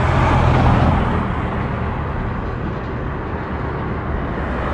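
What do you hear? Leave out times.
Road traffic passing close by.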